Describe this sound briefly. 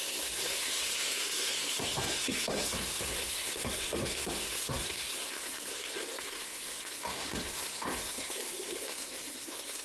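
Skin-on chicken thighs sizzling steadily as they fry in hot oil in a pot, with a few sharp knocks and clicks from metal tongs lifting pieces out.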